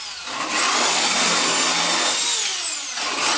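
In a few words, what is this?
angle grinder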